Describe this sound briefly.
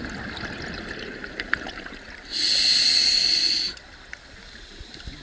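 Scuba diver breathing through a regulator underwater.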